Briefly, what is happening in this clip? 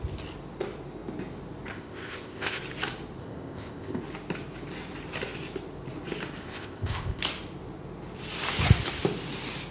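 Bubble wrap and packaging being cut with scissors and pulled off a box by hand: scattered snips, crackles and crinkling rustles.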